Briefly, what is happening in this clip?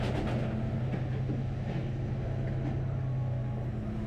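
A crab fishing boat's engine and deck hydraulics running with a steady drone.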